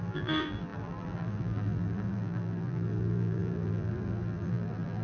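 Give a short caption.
A vehicle engine running steadily.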